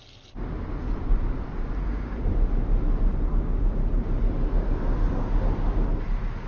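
A faint steady high hiss for just over a second, then, from a sudden cut, loud steady road noise inside a moving car: a low rumble of tyres and engine at freeway speed.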